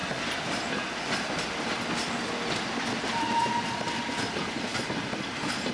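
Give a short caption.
An ETR 500 high-speed electric train rolls slowly past at close range, its wheels clattering over the station pointwork with some squealing and a steady whine.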